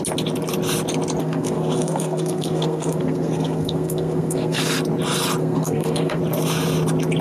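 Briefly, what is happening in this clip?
Eating sounds: chewing, with many short sharp clicks of metal chopsticks against the bowl, over a steady low hum.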